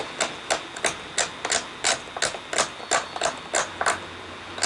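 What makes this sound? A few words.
carving chisel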